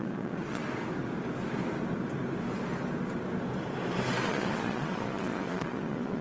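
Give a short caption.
Road noise heard from inside a moving car: a steady tyre-and-engine hum, swelling into whooshes as oncoming vehicles pass.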